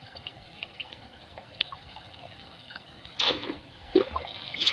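Water splashing and dripping as a wet cast net is lifted out of shallow river water: near quiet at first, then a few short splashes in the second half.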